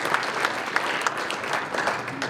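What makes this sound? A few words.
applause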